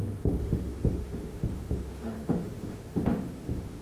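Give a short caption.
Marker writing on a whiteboard.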